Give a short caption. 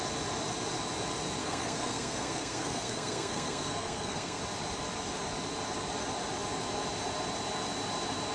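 Quarry chain saw machine for marble running steadily as it cuts into the stone face: a continuous mechanical drone with a thin, steady high whine.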